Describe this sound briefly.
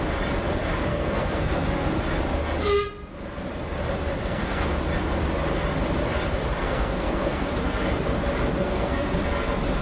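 Steady rumble and clatter of a passenger carriage being towed behind a steam traction engine.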